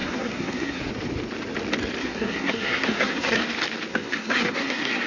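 Mountain bike rolling along a dirt singletrack: tyres crunching over dirt and gravel, with many sharp clicks and rattles from the bike.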